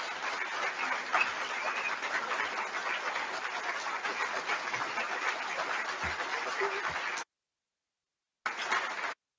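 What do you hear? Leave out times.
Audience applauding.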